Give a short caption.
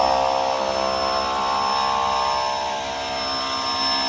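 Sliding table saw running and crosscutting a Russian olive wood and epoxy slab to trim its edge square.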